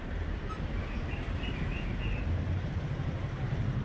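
Street traffic: a motor vehicle running close by, a steady low rumble with road noise.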